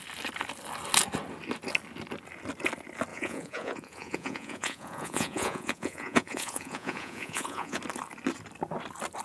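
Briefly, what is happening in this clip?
Close-miked chewing of a leafy vegetable wrap filled with cheesy fried rice, with crunching and wet mouth sounds.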